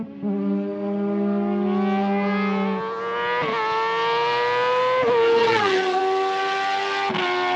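Open-wheel race car engine accelerating hard toward the listener, its pitch climbing and dropping back three times with upshifts, about midway and near the end. A steady low drone runs under it for the first three seconds.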